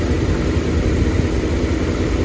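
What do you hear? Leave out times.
1999 Dodge Ram 1500's 5.2-litre (318) V8 idling steadily, with the EVAP purge solenoid unplugged. The truck has a rough idle that the owner suspects comes from a bad purge solenoid.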